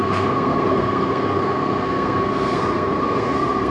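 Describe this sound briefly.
Small clicks and knocks from a short-throw shifter unit being pushed and worked by hand into its housing.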